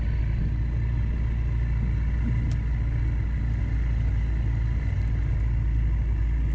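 Boat motor running steadily at trolling speed, a constant low hum and rumble. A short hiss starts right at the end.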